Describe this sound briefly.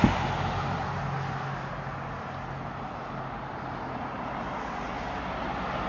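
Road traffic: cars passing along the street close by.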